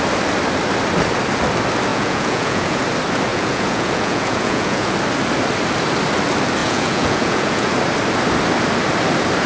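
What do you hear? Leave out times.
Rain falling steadily, an even noise with no breaks.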